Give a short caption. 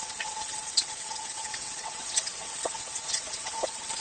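Fish sizzling in oil and liquid in a pan on a gas burner.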